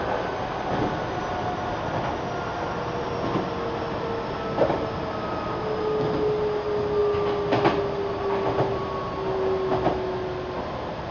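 Meitetsu 3300 series electric train running: a steady rumble and hiss under the whine of the traction motors, which falls slowly in pitch, with the wheels clicking over rail joints a few times.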